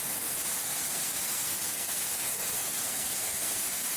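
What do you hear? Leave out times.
High-pressure water jets of a touchless automatic car wash spraying a car.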